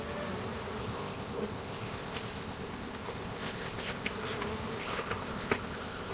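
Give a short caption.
Honey bees buzzing, a faint steady hum, over a steady high-pitched background drone.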